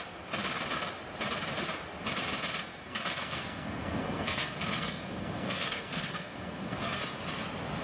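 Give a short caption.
Freight cars of a passing CSX mixed freight train rolling by: a steady rumble of steel wheels on the rails, broken by frequent clacks and bangs.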